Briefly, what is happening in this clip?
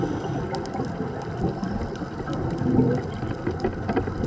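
Scuba regulator breathing heard underwater.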